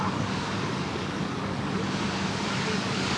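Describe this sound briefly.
Steady stadium ambience: a low, even hum under a wind-like rush on the microphone.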